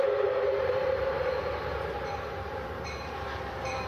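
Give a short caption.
Amtrak Pacific Surfliner train led by an F59PHI diesel locomotive arriving at a station.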